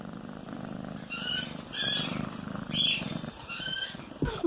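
Domestic kitten purring steadily while its head is scratched, with a few short higher-pitched rustles over the purr. Near the end come two loud, sharp sounds close together.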